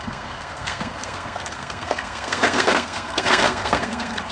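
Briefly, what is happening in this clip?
Footsteps crunching and snapping over broken wood and debris.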